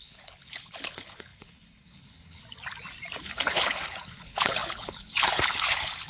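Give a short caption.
A hooked fish thrashing and splashing at the water's surface as it is reeled in to the bank.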